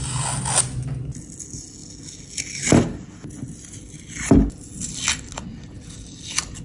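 Masking tape being peeled off a painted stone, a run of short tearing rasps as strips are pulled away; the loudest pulls come about two and a half and about four seconds in.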